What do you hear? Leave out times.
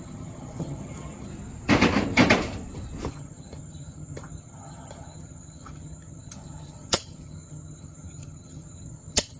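Pressure flaking a jasper point with a hand-held pressure flaker.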